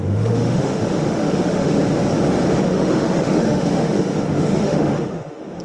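Wind and road noise on a hood-mounted camera's microphone as an off-road vehicle drives a rocky dirt track: a rushing noise that swells in just after the start, holds for about five seconds, then drops away abruptly.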